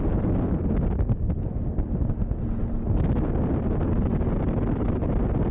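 Wind buffeting the microphone of a camera held out of a moving vehicle, a loud steady rush, with the vehicle's engine humming underneath.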